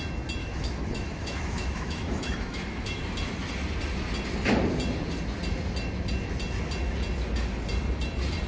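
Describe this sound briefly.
Freight train of center-beam flatcars rolling past a grade crossing: a steady rumble of wheels on rail.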